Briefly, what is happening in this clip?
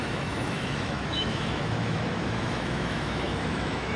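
City traffic noise: a steady wash of passing vehicles.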